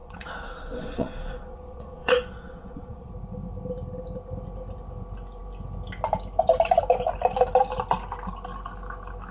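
A freshly opened beer can hissing briefly, then one sharp click about two seconds in. From about five and a half seconds in, beer is poured from the can into a glass, splashing and fizzing for about two seconds, with the pitch rising as the glass fills.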